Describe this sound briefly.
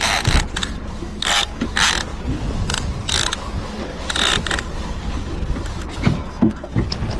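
A fishing reel being cranked under load to bring in a hooked albacore tuna, its gears clicking and ratcheting in short, uneven spells.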